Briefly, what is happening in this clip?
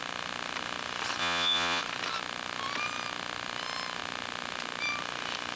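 Steady electrical hiss and hum from a sewer-inspection push camera's recording system, with a few scattered sharp clicks and short high squeaks as the push cable is pulled back out of the line.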